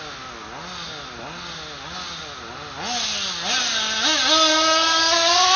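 Small engine of a radio-controlled model revving in repeated quick blips, its pitch jumping up and sagging back again and again. About four seconds in it climbs to a higher, louder, steadier pitch.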